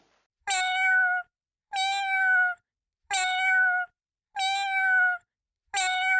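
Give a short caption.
A string of different animal calls edited one after another.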